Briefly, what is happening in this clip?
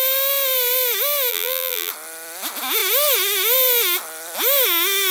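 Stihl two-stroke chainsaw running at high revs while milling a log lengthwise on an Alaskan mill, its pitch wavering under the load of the cut.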